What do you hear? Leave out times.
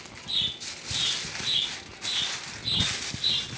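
Aluminium foil being crumpled and handled, crinkling in irregular bursts.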